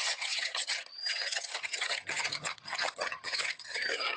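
Foil-lined plastic wrapper of a donut snack cake crinkling and crackling as it is torn open and peeled back to free the cake: a dense, continuous run of rustles and sharp crackles.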